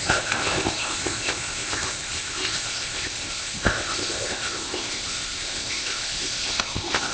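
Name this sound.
hiss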